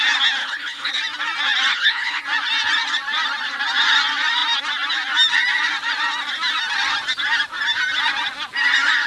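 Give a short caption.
A large flock of pink-footed geese calling overhead.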